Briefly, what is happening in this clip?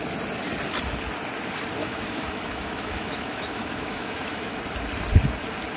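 Bacon sizzling in a frying pan on a propane camp stove.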